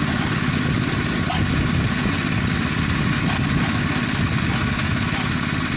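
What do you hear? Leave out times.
Small gasoline engine on a Woodland Mills HM122 portable bandsaw mill running steadily at idle, with no cut being made. A few light knocks sound over it.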